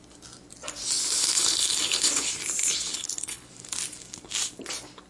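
Steamed swimming crab shell being bitten, cracked and pulled apart at the mouth: after a quiet second, a dense run of crackling and snapping for about two and a half seconds, then a few scattered cracks.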